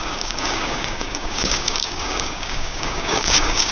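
Footsteps crunching and crackling through dry leaf litter and undergrowth while scrambling down a steep creek bank, with an irregular scatter of small cracks and one sharp crack about one and a half seconds in.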